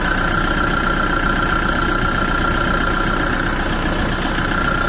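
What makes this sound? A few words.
truck engine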